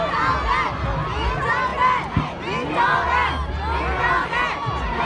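A crowd of fans cheering and shouting, with many high-pitched voices overlapping.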